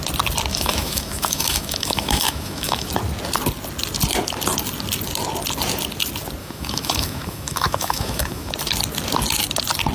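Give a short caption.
A husky chewing and crunching on something hard in its mouth: quiet, irregular crunches and clicks of its teeth.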